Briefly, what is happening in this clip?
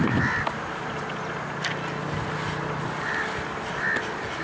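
Crows cawing repeatedly in short calls, over the squelch and thud of wet mud being scooped and packed by hand.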